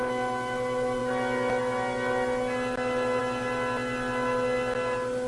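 Organ playing soft, held chords that begin suddenly and change a few times.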